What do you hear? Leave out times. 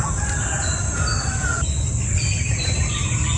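Birds chirping and a chicken calling in the background, over a steady low rumble.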